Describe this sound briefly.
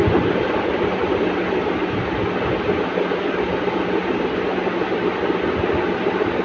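A steady mechanical hum with one low, unchanging tone under an even rushing noise.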